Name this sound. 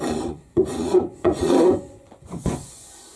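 file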